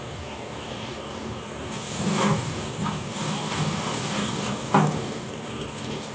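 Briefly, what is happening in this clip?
Meat sizzling on the grates of a wood-and-charcoal smoker, a steady hiss.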